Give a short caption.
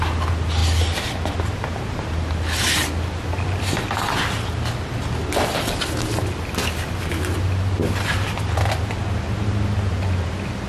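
A Blu-ray set's cardboard sleeve and fold-out case with plastic disc trays being handled, slid and opened. It makes irregular bursts of sliding, scraping and rustling over a steady low hum.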